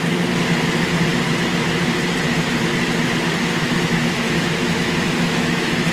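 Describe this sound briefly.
Steady machine hum with several held tones that does not change.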